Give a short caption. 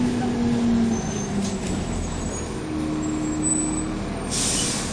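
Dennis Trident 2 double-decker bus heard from the lower deck, its diesel engine working hard: the engine note climbs and drops several times as the automatic gearbox changes up, over a steady rumble.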